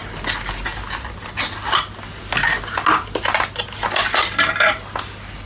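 Small cosmetics being handled: a plastic blush compact and packaging clicking and tapping, a scattered series of sharp clicks with the loudest about three seconds in.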